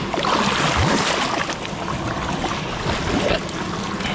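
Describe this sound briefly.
Shallow water splashing and sloshing.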